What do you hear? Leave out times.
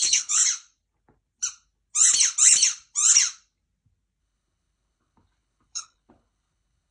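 A dog's squeaky chew toy squeaking again and again as the dog bites down on it.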